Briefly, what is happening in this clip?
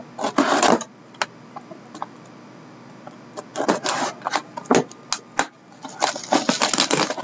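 Plastic shrink wrap on a trading-card box being slit and torn open.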